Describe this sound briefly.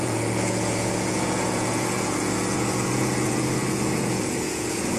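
Two drag-racing cars, one a 1991 Pontiac Trans Am, hold at the starting line with their engines running steadily.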